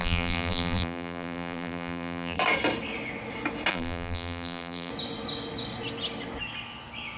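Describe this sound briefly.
Birds chirping and twittering in short, repeating phrases, faint, with a few soft low thumps.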